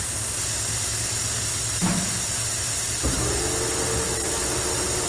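A metal lathe's spindle is switched on about three seconds in: a sudden low thump, then a steady hum as the chuck spins up, over a steady hiss.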